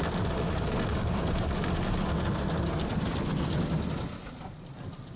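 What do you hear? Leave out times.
Automatic car wash water jets spraying and drumming on the car's windshield and body, heard from inside the cabin.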